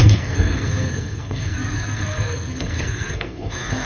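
Gas hob burner knob pressed and turned, giving a sharp double click near the start, then a faint steady noise.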